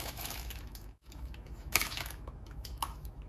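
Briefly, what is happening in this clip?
Ice cubes dropped into a glass tumbler, clinking sharply against the glass.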